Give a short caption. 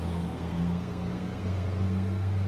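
Small gasoline engine of a neighbour's lawn equipment running steadily, its pitch stepping up and down as the throttle changes.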